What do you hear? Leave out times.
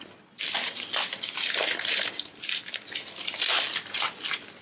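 Clear plastic shrink-wrap being torn and peeled off a smartphone's cardboard box, crinkling in bursts.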